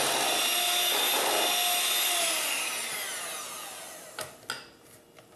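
Electric hand mixer running at speed, whipping egg white and powdered sugar into royal icing in a stainless steel bowl. About two and a half seconds in it is switched off and its whine falls in pitch as the motor winds down, followed by a few sharp clicks as the beaters are taken out.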